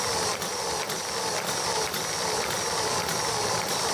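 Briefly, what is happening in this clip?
ET1 miniature model engine running on white gas, keeping up a steady, even mechanical clatter of rapid ticks.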